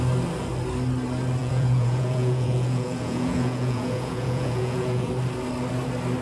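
BigDog Trooper stand-on mower's engine running steadily at working speed while mowing tall weeds, a continuous drone with small shifts in pitch as the load changes.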